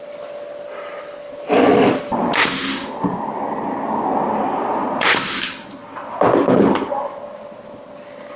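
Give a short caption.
Birch plywood parts of a lathe steady rest being handled and set down by hand: a series of irregular wooden knocks and clatters, with a longer, louder scraping rustle late on.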